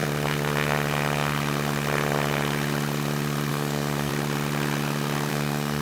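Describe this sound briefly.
Stinson 108-2's 165 hp Franklin six-cylinder engine and propeller at full takeoff power during the climb-out, a faint, steady drone that holds one pitch throughout.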